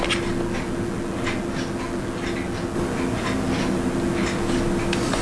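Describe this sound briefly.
Light clicks and taps of fine steel watchmaker's tweezers handling a tiny rubber O-ring and chronograph pusher.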